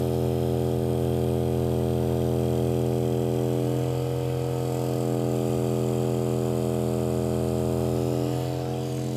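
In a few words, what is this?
massager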